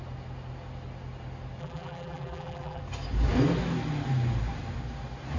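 Dodge Challenger Scat Pack's 392 Hemi V8 idling steadily, then revved twice: once about three and a half seconds in and again near the end, with the pitch climbing and falling back each time. The engine breathes through a newly fitted Hellcat lower air box.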